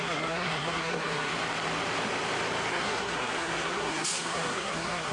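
Mack Superliner road train's diesel engine running steadily as the truck drives past, a steady low engine note over road noise. A brief sharp click cuts through about four seconds in.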